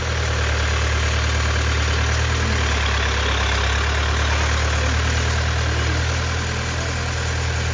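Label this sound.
tractor engine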